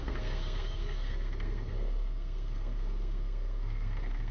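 Sport-fishing boat's engines running steadily, a loud deep drone that grows a little stronger about two seconds in, with the wash of water along the hull.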